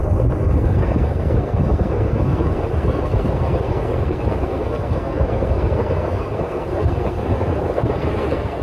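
Motorcycle riding at a steady pace: engine running under wind and road noise on the microphone.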